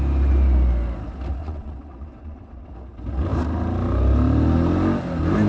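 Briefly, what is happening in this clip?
Kymco Quannon 125 single-cylinder four-stroke motorcycle engine under way.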